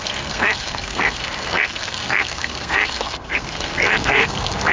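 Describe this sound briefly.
Ducklings peeping.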